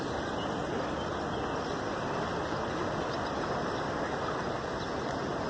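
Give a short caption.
Steady, even rushing of flowing floodwater.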